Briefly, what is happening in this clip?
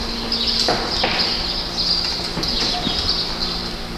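Several dogs playing and moving about on artificial turf: scuffling with a few sharp knocks, over repeated high chirping and a steady low hum.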